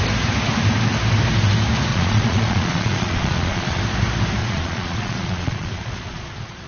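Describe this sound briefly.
Model train running on the layout's track.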